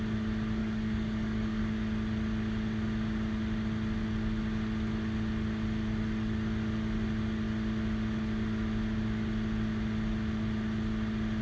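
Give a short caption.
Light biplane's piston engine and propeller running steadily in flight, a constant drone with a strong steady tone and no change in power, over a rush of airflow noise across the wing-mounted microphone.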